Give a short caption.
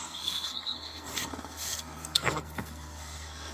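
Light metallic clicks and clinks of hand tools and loosened nuts being worked on a cast exhaust manifold.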